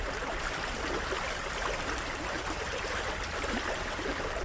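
Shallow rocky creek running over stones, a steady soft rush of water that stops abruptly near the end.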